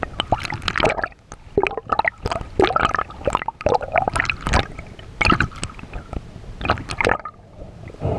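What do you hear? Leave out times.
Water sloshing and gurgling around an underwater camera as a spearfishing freediver swims, with irregular sharp crackles and knocks coming in clusters and calmer stretches between them.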